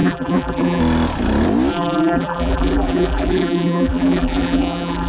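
Two-stroke dirt bike engine revving in repeated bursts of throttle, its pitch climbing and falling about five times.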